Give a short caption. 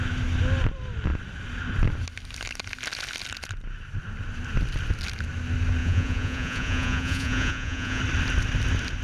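Personal watercraft (jet ski) engine running at speed under heavy wind buffeting on the microphone, with water spray hissing against the hull.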